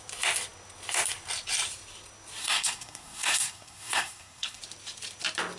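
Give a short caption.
Kitchen knife dicing hard coconut meat on a plastic cutting board.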